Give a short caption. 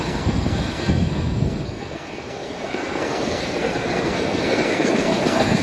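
BNSF freight train's tank cars rolling past at speed: a loud, steady rumble with wheel clatter over the rail joints.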